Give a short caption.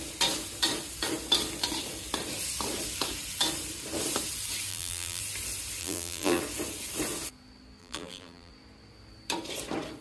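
A rice stir-fry sizzling in a wok while a metal spatula stirs and scrapes against the pan, with many sharp clicks.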